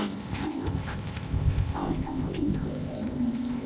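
A voice murmuring indistinctly, ending in a long held low hum, over a steady low hum and low rumble.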